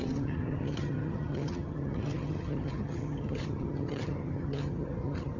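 Crisp deep-fried samosa pastry crackling and crunching in the fingers as it is broken open and handled: a string of irregular sharp crackles over a steady low hum.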